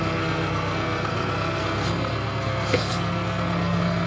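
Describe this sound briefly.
Backhoe loader's diesel engine running steadily under load while the backhoe digs, with a whine that rises and falls as the hydraulics work the boom and bucket. Several sharp clanks from the bucket and linkage are scattered through it.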